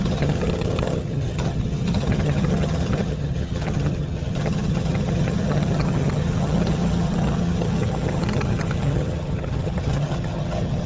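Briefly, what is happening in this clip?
Go-kart engine heard from the driver's seat, running steadily at part throttle on a slow warm-up lap, with a wavering engine note and a constant rush of wind and tyre noise over it.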